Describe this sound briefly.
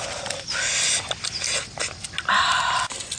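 Eggshell being cracked and peeled off a boiled egg by hand.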